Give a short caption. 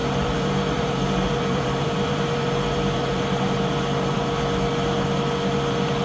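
Steady machine hum: several constant droning tones over an even hiss, unchanging throughout.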